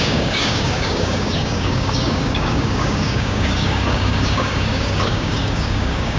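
Scattered short bird chirps over a steady low background rumble, with the soft mouth sounds of a long-tailed macaque biting and chewing a ripe mango.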